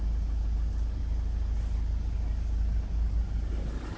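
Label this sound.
diesel engine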